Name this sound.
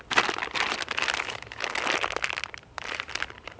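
plastic bag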